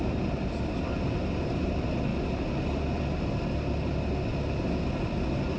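Aircraft engine and propeller running with a steady drone, heard inside the cockpit, mixed with rumble from the wheels on the runway.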